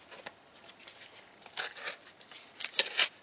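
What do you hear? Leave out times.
Corrugated cardboard being torn and peeled apart by hand, the paper facing stripped from the ridged core, in short separate rips with pauses between.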